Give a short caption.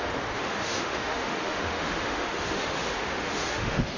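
Steady rushing of river water.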